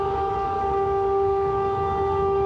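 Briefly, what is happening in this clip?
Rumble and rattle of trains running at speed.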